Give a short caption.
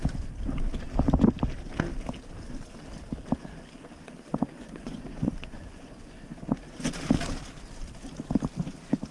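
Mountain bike rolling over a rough trail: a steady low rumble with many knocks and rattles, and wind buffeting the microphone.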